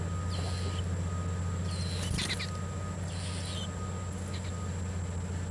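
Nestlings giving a few short bursts of high-pitched begging cheeps while a parent bird feeds them at the nest, over a steady low hum. A single sharp knock about two and a half seconds in is the loudest sound.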